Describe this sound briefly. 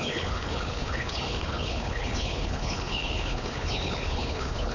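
Nature ambience of flowing stream water, a steady faint wash, with birds chirping throughout in short, scattered high calls.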